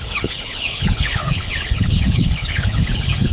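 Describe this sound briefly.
A large flock of young chickens peeping and cheeping together in a dense, constant chatter.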